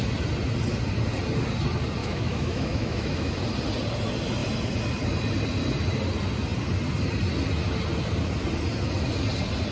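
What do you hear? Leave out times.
Double-stack intermodal freight train passing close by.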